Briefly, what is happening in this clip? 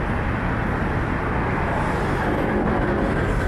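Light city road traffic.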